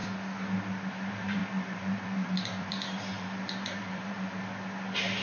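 Computer mouse clicking a handful of times, short sharp clicks, over a steady low hum, with a brief rustle near the end.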